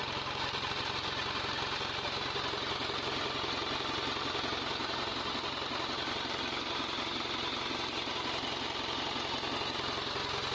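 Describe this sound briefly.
Isuzu 4HF1 four-cylinder diesel engine idling steadily. The engine has heavy blow-by from worn piston rings with too large a gap.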